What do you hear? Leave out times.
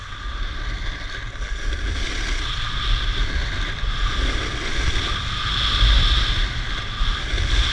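Skis carving turns down freshly groomed corduroy snow: a scraping swish.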